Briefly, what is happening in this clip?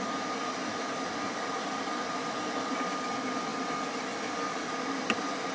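Steady hum and hiss of an induction hob and a stir-fry in a wok.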